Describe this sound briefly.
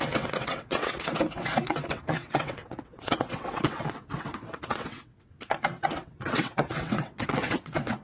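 Household restocking handling sounds: plastic-wrapped packets rustling and crinkling, with many quick clicks and taps as items are set into plastic and acrylic organizers and onto cabinet shelves.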